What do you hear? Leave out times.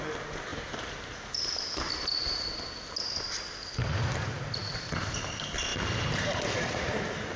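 Football being kicked and bouncing on a sports-hall floor, about ten sharp strikes that echo in the big hall. Players' voices and calls run underneath.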